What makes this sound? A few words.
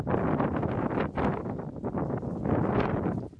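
plastic pot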